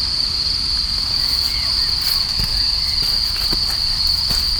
path of seasons, april meadow, piramida - wet grass